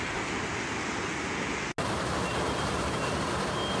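Heavy rain pouring down onto a flooded street, a steady hiss of water. It breaks off about two seconds in and goes on in a second recording, where a few faint short high beeps sound.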